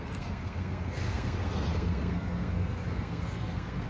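City traffic rumble, with a vehicle engine's low hum swelling about a second in and easing off near the end.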